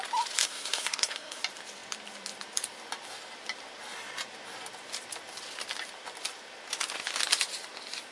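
A sheet of paper being folded and creased by hand for an origami crane: irregular rustling and crinkling with short, sharp crackles as the folds are pressed, busiest near the end.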